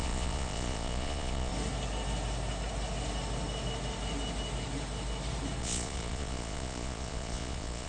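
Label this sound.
diesel locomotive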